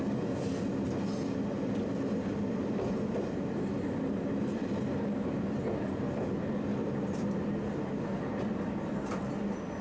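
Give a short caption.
Tarumi Railway Haimo 295 diesel railcar running, heard from the cab: a steady engine drone with the wheels clicking over the rail joints.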